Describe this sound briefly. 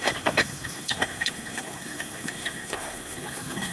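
Close-up crunching and chewing of crispy fried food, heard as irregular sharp crunches scattered throughout.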